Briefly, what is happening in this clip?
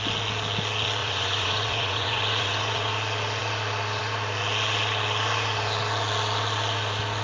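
International 886 tractor's six-cylinder diesel engine running steadily under load while pulling a disk harrow through sod. It grows gradually louder as the tractor comes closer.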